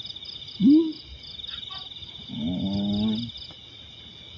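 Steady trilling of night insects, with a faster pulsed chirp above it. A person's brief rising voice sound comes about a second in, and a longer wordless vocal sound comes near the middle.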